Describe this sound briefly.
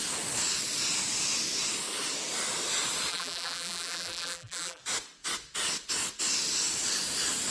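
Airbrush spraying size, a glue and thinners mix, as a steady hiss of air and atomised liquid.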